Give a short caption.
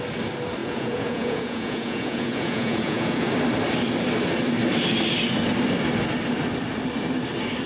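Intercity passenger train's coaches rolling past at close range: a steady rush and rumble of steel wheels on the rails.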